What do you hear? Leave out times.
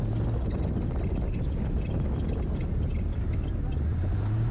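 Jeep Comanche race truck's engine running steadily on a dirt course, under heavy road and wind noise.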